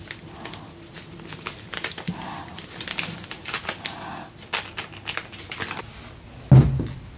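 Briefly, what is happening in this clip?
Crinkling and rustling of a paper butter wrapper and a plastic sugar bag being handled over a frying pan.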